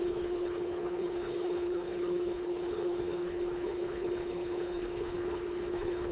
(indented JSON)
{
  "title": "Concrete Plant, Valley Park, Missouri, USA - Concrete Plant",
  "date": "2020-08-27 18:41:00",
  "description": "Recording from on top of Valley Park Meramec Levee of concrete plant. Sounds from soccer fields on other side of levee also heard",
  "latitude": "38.55",
  "longitude": "-90.48",
  "altitude": "124",
  "timezone": "America/Chicago"
}